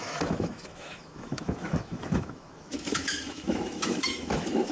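Irregular knocks and clanks from a wooden wire reel being turned as No. 2 bare copper ground wire is pulled off it, then metallic clinks and rattles as the wire is laid out.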